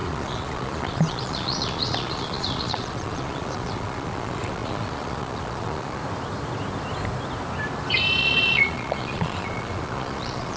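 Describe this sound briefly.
Scattered bird calls over a steady hiss of light rain.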